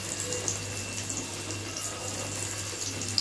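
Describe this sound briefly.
Semolina-coated pomfret frying in hot oil in an iron kadai, a steady sizzle.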